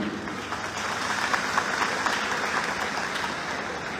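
Audience applauding: many hands clapping together in a dense, steady stream that eases off slightly toward the end.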